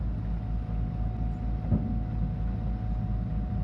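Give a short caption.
Diesel engine of a Hitachi Zaxis 130 amphibious excavator running steadily while its hydraulics lower the boom and bucket.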